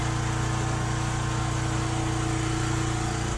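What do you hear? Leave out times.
Gas engine of a Predator 4400 PSI pressure washer running steadily, with the bypass water from the external unloader splashing into the buffer tank.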